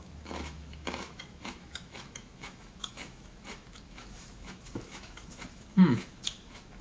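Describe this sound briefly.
Chewing of a crunchy unripe green almond fruit: a run of small irregular crunches that starts right after the bite.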